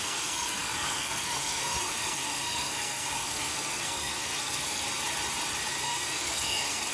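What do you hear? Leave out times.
Large vertical band saw cutting lengthwise through a teak log on a sawmill carriage.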